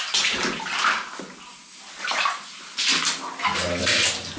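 Water sloshing and splashing in irregular surges, as of a person wading in a flooded mine adit.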